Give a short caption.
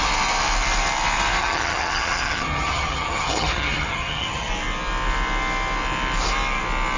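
Electric pet hair clipper buzzing steadily as it shears a small dog's long white coat. Its level steps down and back up a few times as it works through the fur.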